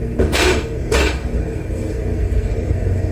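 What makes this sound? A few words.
thump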